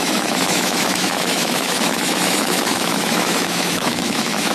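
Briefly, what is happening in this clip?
Steady rain falling on calm sea water at the shore: an even hiss with no single drops standing out.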